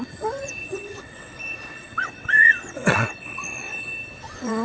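Dog whining in short rising and falling whimpers as it digs into an earth burrow, with a loud scuffling burst about three seconds in. Near the end comes a longer wavering whine.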